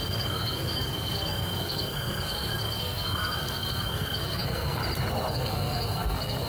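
Insects chirping in a quick, evenly repeating pattern over a steady high insect trill, with a low rumble underneath and one soft low thump late on.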